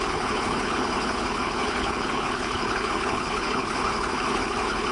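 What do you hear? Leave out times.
Mobile crane's engine running steadily.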